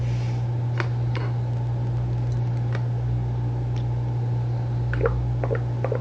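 Light plastic clicks and taps from a soap bottle and plastic measuring cups being handled while liquid castile soap is poured, scattered at first and bunching into a quick run of small clicks near the end, over a steady low hum.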